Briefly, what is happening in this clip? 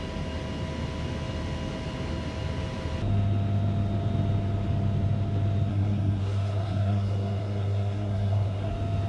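Military helicopters' turbine engines and rotors running, across several edited shots from the flight line and from inside a cockpit.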